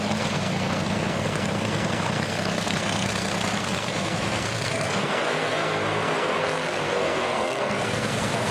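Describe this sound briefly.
Top Fuel dragster's supercharged nitromethane V8 idling loudly.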